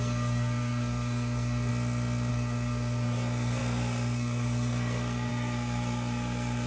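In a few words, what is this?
espresso machine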